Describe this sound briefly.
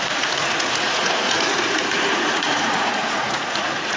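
Model railway locomotives running on track: a steady rushing whir from the motors and wheels, with frequent light irregular clicks from the wheels over the rail joints.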